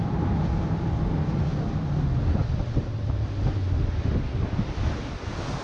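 A fishing boat's engine running at speed, its note dropping a little about halfway through, under heavy wind buffeting on the microphone and the rush and splash of water off the hull.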